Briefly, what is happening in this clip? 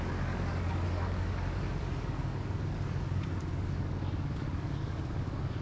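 Town street traffic with a vehicle engine running close by.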